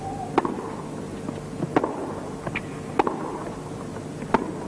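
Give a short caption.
Tennis balls struck by rackets in a baseline rally on a hard court.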